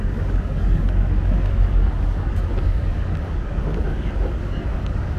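Wind buffeting the microphone, an uneven low rumble, with faint distant voices about halfway through.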